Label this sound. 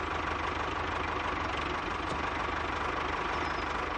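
electric motor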